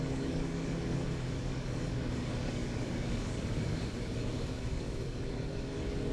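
Sport motorcycle engine running at steady revs, holding one pitch with no revving.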